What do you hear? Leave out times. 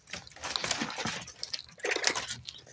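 Young chukar partridges scuffling and shifting in a crowded wicker cage: irregular bursts of scratchy rustling and fluttering.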